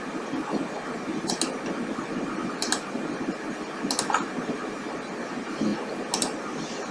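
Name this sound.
computer mouse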